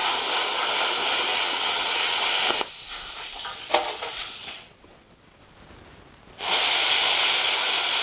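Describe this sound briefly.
Plasma cutter cutting through quarter-inch steel plate.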